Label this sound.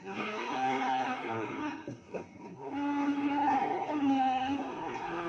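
calf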